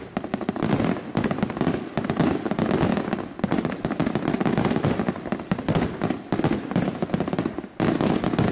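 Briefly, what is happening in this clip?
Fireworks going off.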